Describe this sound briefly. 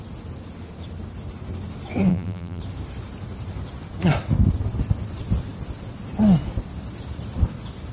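Steady high-pitched chirring of insects.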